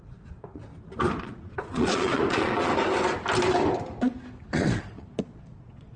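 A door being opened: a loud scraping rustle lasting about two seconds, a little over one and a half seconds in, then a few sharp knocks.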